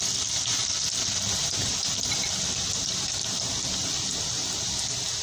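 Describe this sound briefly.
Gram-flour batter pakoras deep-frying in hot oil.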